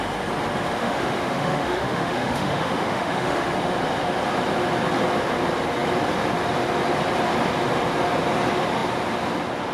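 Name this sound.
siren, train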